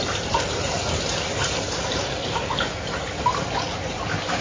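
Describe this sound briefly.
Aquarium aeration and filter running: steady bubbling and trickling water with a faint low hum under it.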